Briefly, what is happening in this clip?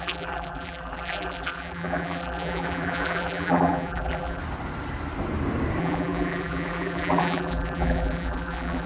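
Water splashing and sloshing as hands feel around in a shallow stream bed for river clams, over the running stream, with irregular sharper splashes.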